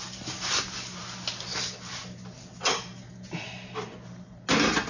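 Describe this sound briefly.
A thin sheet-steel rear fender patch panel being pressed and shifted against a Mazda Miata's body during a test fit: a handful of sudden knocks and thumps as the panel flexes and bumps the car.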